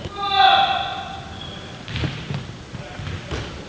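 A basketball dribbled on a hardwood gym floor, a few faint bounces in the second half.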